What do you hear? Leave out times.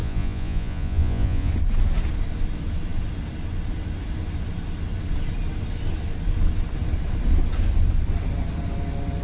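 Interior of a Volvo B7RLE single-deck bus on the move.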